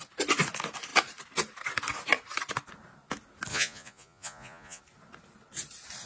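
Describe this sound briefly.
Crinkling and clicking of plastic cosmetic packaging as a Tom Ford cushion foundation refill is unwrapped and handled.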